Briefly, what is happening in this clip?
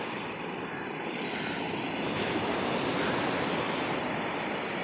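Sea surf breaking on a sandy beach.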